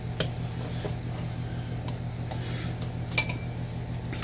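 A few light metallic clinks of a stainless-steel meat injector against a small bowl as it is filled with marinade, the sharpest about three and a half seconds in, over a steady low hum.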